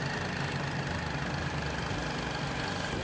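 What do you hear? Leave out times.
Motorbike engine running steadily with road and wind noise, heard from on board while riding.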